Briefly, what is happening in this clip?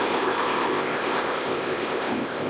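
A freight train hauled by an ÖBB Taurus electric locomotive passing through a station.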